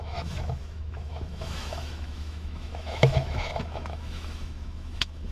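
Inside a Kia car: a steady low hum of the idling engine, with a few sharp clicks and knocks, the loudest a little past the middle and three more near the end.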